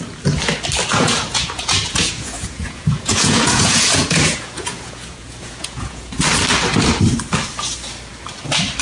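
A large cardboard box being opened: the flaps are pulled back and the plastic wrap inside rustles, in two louder bursts of rustling about three and six seconds in. Among these are short scattered sounds from a small dog.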